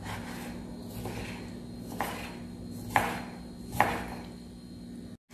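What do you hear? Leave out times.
Kitchen knife cutting raw chicken breast into pieces on a wooden cutting board: faint slicing strokes.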